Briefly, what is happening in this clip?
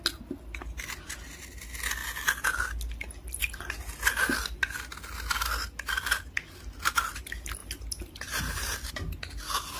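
A metal needle scraping and picking along the grooves of a water-soaked black block, giving irregular crunchy scratches, clicks and short squeaks, with water sloshing in the bowl.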